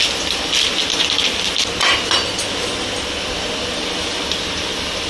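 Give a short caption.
A metal spoon clinking and scraping in a small stainless-steel bowl as ground spices are mixed into a paste with a little water. There is a run of small light ticks early on, and a few sharper clinks stand out.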